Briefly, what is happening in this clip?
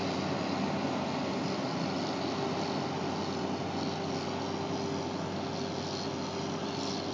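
Heavy-haul semi truck's diesel engine running under load with tyre noise as the multi-axle rig rolls past, a steady drone that slowly fades as it moves away.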